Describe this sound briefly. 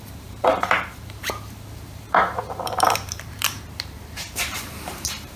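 Small metal pen parts being handled: light clicks and short scraping as an assembled Sierra-style twist pen is twisted and checked.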